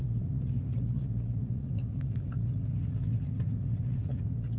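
Vehicle engine idling, heard from inside the cab: a steady low hum with no change in pitch. A few faint clicks come about two seconds in.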